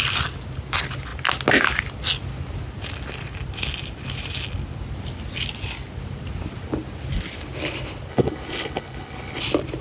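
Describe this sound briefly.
Small plastic containers being handled and opened over a slime tray, with scattered clicks and rustling.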